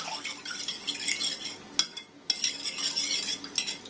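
Metal spoon stirring yeast into warm water in a mixing bowl, scraping and clinking against the bowl, with a short pause and two sharp clinks, about two seconds in and near the end.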